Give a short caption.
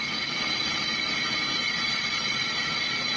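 Metal lathe turning a motorcycle rear brake drum while the cutting tool works the drum's inner braking surface: a steady squealing ring of several high tones.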